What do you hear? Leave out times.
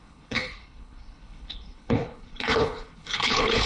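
Fruit dropping from a bowl into a blender cup: a few separate knocks.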